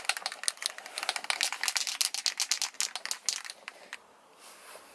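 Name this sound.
spray can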